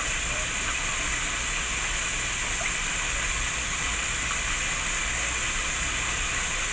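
Steady sizzling of food cooking on a hot stovetop, a constant hiss with a few faint pops.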